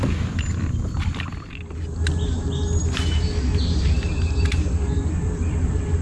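A steady low rumble with a faint high whine, broken by three sharp clicks or knocks spread over a few seconds, with faint chirps in the background.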